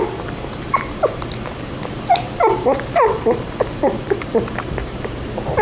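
Hungry newborn puppy squeaking and whimpering while being bottle-fed: many short, high cries that fall in pitch, coming in irregular bunches and loudest about two and a half seconds in.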